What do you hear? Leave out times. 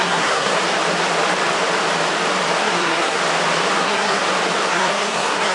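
Water rushing steadily through a sewer.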